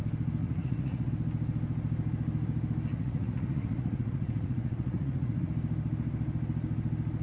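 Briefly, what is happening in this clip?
Heavy diesel engine idling with a steady, even drone, heard from inside the truck cab.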